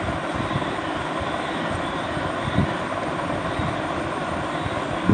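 Steady background noise, a hiss over a low rumble, with a few soft low thumps, the clearest about halfway and near the end.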